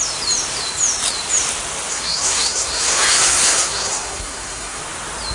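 A small songbird repeating short, high, downward-slurred notes about twice a second, in runs with short pauses between them. A soft rustle of sticks and dry soil being handled comes about three seconds in.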